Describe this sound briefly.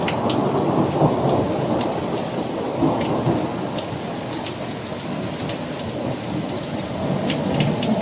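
Hail storm: hailstones falling hard.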